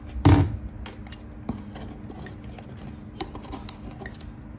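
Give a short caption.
Scissors snipping paper wrapped around a plastic cup, in scattered short snips and clicks with handling rustle.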